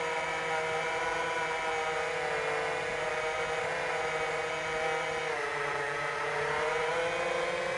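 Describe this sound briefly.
Whine of an iFlight Chimera7 Pro FPV quadcopter's brushless motors and propellers heard from on board, steady in pitch.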